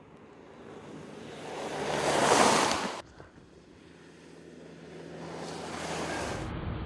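Mercedes E 220d 4Matic estate driving through slush: the hiss and spray of its tyres swell as it passes close, then cut off abruptly about three seconds in. A second approach builds up again, with a deeper rumble near the end.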